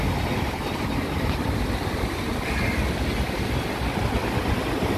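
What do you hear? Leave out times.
Wind rumbling on the microphone over a steady hum of city traffic.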